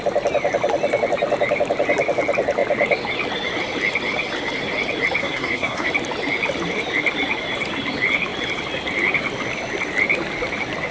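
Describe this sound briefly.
Animal calls.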